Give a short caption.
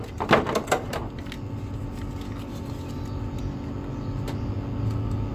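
Clear plastic packaging and plastic action figures being handled.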